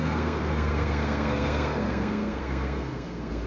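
Loud noise from outside the house: a steady low rumble with a wavering hum over it.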